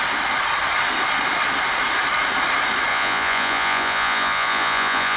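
Electric heat gun running steadily, its fan blowing an even rush of hot air onto a plastic lid to soften it.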